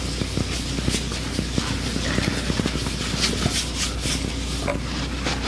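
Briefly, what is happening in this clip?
A cloth rubbing and scrubbing on a bass guitar's gloss-finished body, wiping off sticker residue and solvent: a continuous scratchy swishing made of many quick, irregular strokes.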